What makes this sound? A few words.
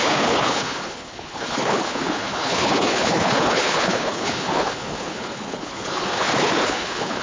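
ocean waves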